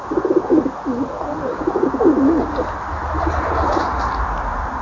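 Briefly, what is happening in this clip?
Domestic pigeons cooing, faint and repeated over and over.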